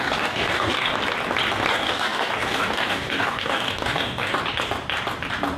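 Audience applauding, a dense patter of many hands clapping at once, easing slightly near the end.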